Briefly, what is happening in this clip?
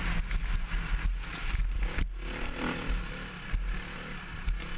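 Motocross bike engine revving hard and easing off over and over as the bike accelerates and brakes around the track, heard close up from the onboard camera, with a heavy low wind rumble on the microphone and jolts from the bumps.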